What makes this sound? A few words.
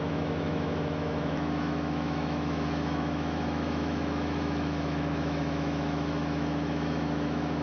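tractor engine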